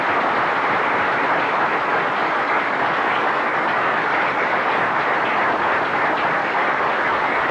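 Large audience applauding, a steady, dense clapping that holds at one level throughout.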